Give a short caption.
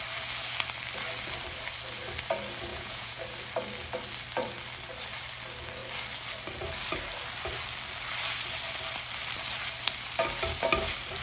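Chopped cabbage, onion and tomato sizzling in oil in a dark frying pan while a wooden spatula stirs and scrapes through it, with scattered clicks and knocks of the spatula against the pan.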